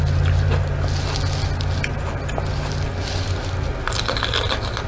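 Crisp crunching of teeth biting into a raw mini sweet pepper about four seconds in, a quick run of sharp snaps, over a low steady background hum.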